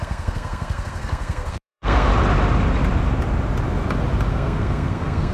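A motor vehicle's engine running steadily with an even low pulse. The sound breaks off for a moment about one and a half seconds in, then comes back louder.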